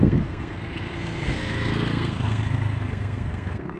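A motor engine droning steadily, a little louder in the middle and fading near the end, with wind buffeting the microphone in the first half-second.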